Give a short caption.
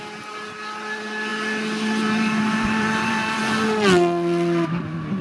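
Rally car engine held at steady high revs, growing louder as the car approaches.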